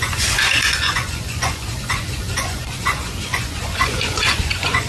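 Steady faint ticking, about two ticks a second, with the rustle and clack of the opened plastic sensor housing being handled about half a second in and again near the end.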